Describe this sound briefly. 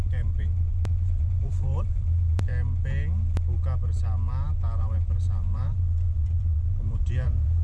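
A vehicle engine running with a steady low drone, heard from inside the cabin.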